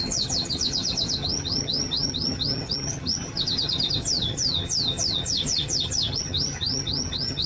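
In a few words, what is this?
bird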